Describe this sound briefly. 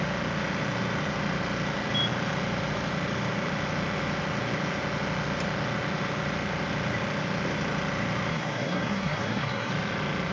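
Fire truck's engine running steadily at a constant speed.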